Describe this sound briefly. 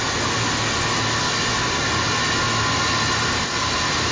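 Overhead bridge crane running as it carries a suspended steel plate: a loud, steady mechanical drone with a faint whine and a low hum.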